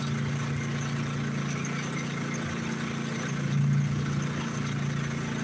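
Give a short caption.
A small engine on a bowfishing boat running steadily at a constant speed.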